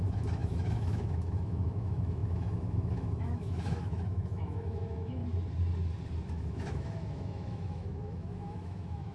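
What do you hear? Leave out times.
Cummins ISL9 diesel engine of a NABI 40-SFW transit bus, heard from the rear seats as the bus drives.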